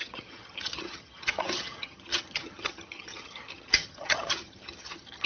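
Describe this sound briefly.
Close-up eating sounds: crunching bites into crispy deep-fried pork belly skin (bagnet), with wet chewing between bites. The crunches come irregularly throughout.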